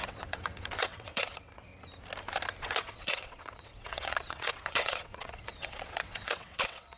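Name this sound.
toy blaster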